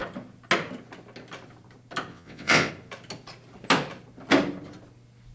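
Top vent grille of a Whirlpool over-the-range microwave being pressed down and snapped into its slots in the frame: about five sharp clicks and knocks, the loudest about two and a half seconds in.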